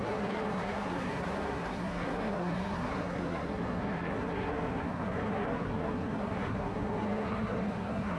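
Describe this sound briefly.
Lamborghini Countach V12 accelerating hard, its pitch climbing through several quick upshifts before settling to a steady drone.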